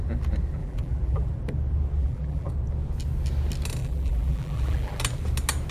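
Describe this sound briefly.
Poker chips clicking against each other on the table: scattered light clicks.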